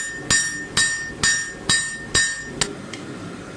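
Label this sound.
hammer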